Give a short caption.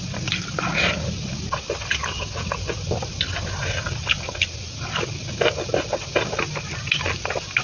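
Close-miked eating sounds: chewing and wet mouth smacks, and the squish of biryani rice as fingers mix it on the plate. These come as irregular small clicks.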